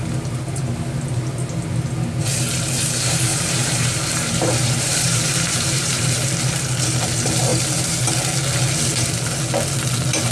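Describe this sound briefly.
Onions, dried red chillies and garlic paste frying in oil in an aluminium pot, sizzling while a spatula stirs and clinks against the pot a few times.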